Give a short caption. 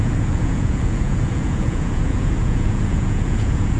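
Steady cabin noise inside an Airbus A319 in flight: a low, even roar of engines and airflow.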